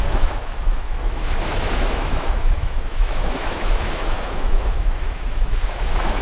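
Sea waves washing against the shore in irregular surges, with strong wind rumbling on the microphone.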